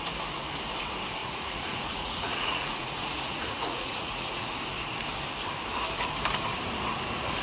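Steady background noise of a busy roadside food stall, with a few faint clinks of metal utensils.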